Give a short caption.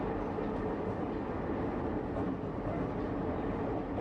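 Aonami Line electric commuter train running at speed, heard from inside the passenger car: a steady rumble of wheels on rail with a constant hum.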